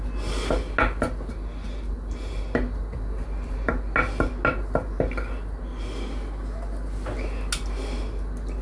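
Wooden spoon scraping and tapping against the inside of a slow cooker pot while spreading mince sauce across the bottom: scattered knocks and clicks, most of them around four to five seconds in.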